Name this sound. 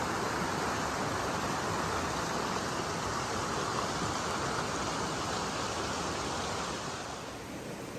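stream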